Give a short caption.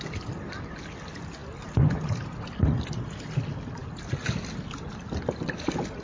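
Aerial firework shells bursting, a string of sharp booms at irregular intervals, some in quick pairs, over a steady low background noise.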